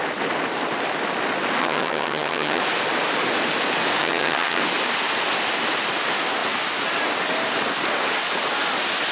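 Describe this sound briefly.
Pacific surf breaking and washing through in white water: a steady, loud rush of waves.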